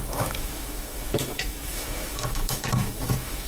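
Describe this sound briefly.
Sparse, soft plastic clicks and taps of LEGO pieces being handled and pressed together.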